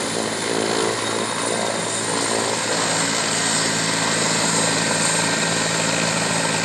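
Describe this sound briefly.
Helicopter rotor and turbine engine running loud and steady as it descends onto a helipad and sits on its skids with the rotor still turning.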